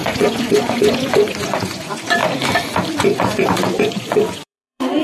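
A metal ladle stirring vegetables in a black iron wok over a wood fire, clinking against the pan about three times a second over the sizzle of frying.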